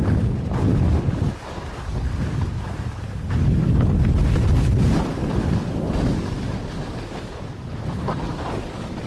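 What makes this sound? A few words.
wind noise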